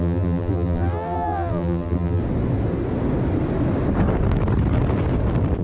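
Steady, loud rush of wind buffeting the microphone, as in a parachutist's freefall. About a second in, a brief tone rises and falls over it.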